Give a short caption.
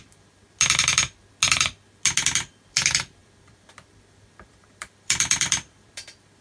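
Solenoid valves of an air-ride valve block clicking and buzzing as the controller buttons are pressed. Short sharp clicks come first.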